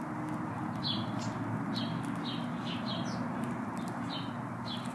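Sparrows chirping: a string of short, slightly falling chirps, about two a second, starting about a second in, over a steady low hum.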